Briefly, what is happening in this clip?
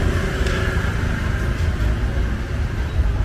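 Street traffic close by: a steady low engine rumble from small motor vehicles such as a tuk-tuk and motorbikes.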